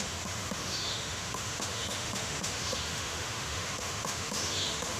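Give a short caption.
Pileated woodpecker chiselling into a tree trunk: irregular sharp knocks of bill on wood, some single and some in quick clusters. Short high chirps repeat over a steady background hiss.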